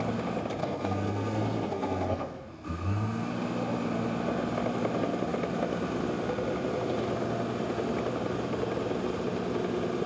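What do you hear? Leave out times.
Crawler bulldozer's diesel engine running steadily as the dozer pushes soil with its blade.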